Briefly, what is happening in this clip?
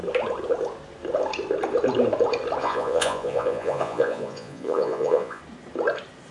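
Liquid bubbling and gurgling, broken by a few short pauses.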